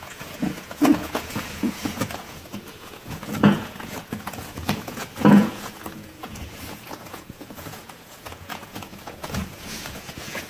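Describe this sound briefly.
Four-week-old puppies moving about on a floor covering: light, scattered pattering and scuffing of small paws, broken by a few short, louder sounds.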